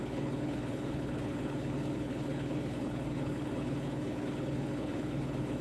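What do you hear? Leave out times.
Siemens Siwamat 7163 washing machine running with its drum spinning: a loud, steady motor hum with a low tone that pulses at an even rhythm.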